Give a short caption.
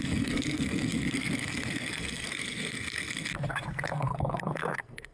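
Water noise through a GoPro's underwater housing.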